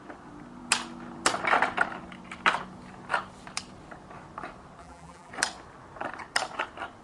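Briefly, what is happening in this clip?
Aviation snips cutting through vinyl siding.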